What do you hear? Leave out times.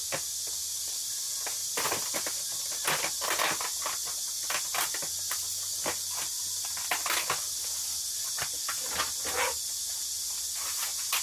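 Plastic cassette tape cases clacking and knocking as they are handled and slid onto wooden shelves, in irregular clicks of varying loudness.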